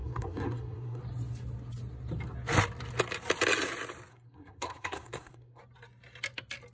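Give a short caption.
Metal coins clinking and rattling as a hand scoops them out of an arcade machine's coin hopper.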